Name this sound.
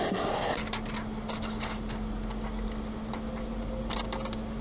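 handling noise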